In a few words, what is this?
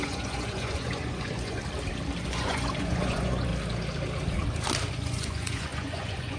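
water trickle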